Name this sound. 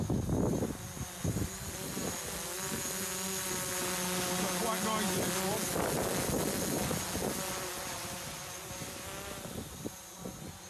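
drone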